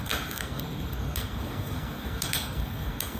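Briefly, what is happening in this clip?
A Syrian hamster gnawing a small, fairly hard round biscuit held in its paws. It makes sharp, crisp crunching clicks at an irregular pace, some coming in quick little clusters.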